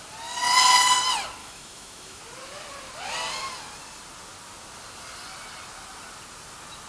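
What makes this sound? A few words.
drone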